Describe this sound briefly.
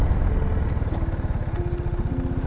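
BMW G310GS single-cylinder engine running at low road speed with a steady low pulsing.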